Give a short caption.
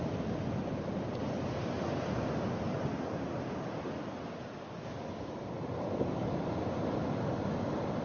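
Sea surf: waves breaking on a sandy beach, a continuous wash that swells and eases.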